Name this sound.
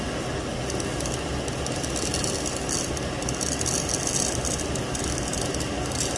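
solder balls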